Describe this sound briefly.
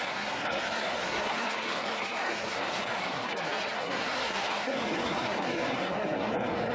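Boiling, steaming hot spring churning.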